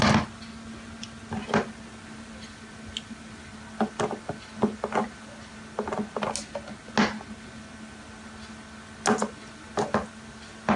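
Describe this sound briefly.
Cat pawing at a plastic humidifier's mist nozzle.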